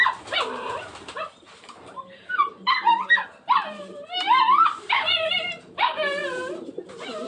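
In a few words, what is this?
animal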